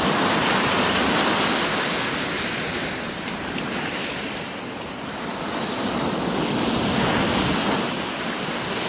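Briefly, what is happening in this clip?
Small sea waves breaking and washing up the shore.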